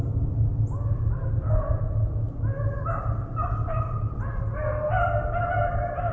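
A pack of beagles baying as they run a swamp rabbit's track, several dogs' long, drawn-out howls overlapping one another, over a steady low rumble.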